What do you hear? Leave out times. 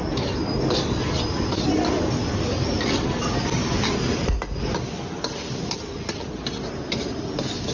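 Metal wok spatula scraping and tapping against a steel wok while egg fried rice is stir-fried, in quick irregular strokes over a steady rushing background.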